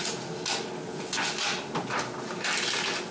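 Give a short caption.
Irregular short taps, scrapes and rustles from things being handled and moved on top of a kitchen cabinet.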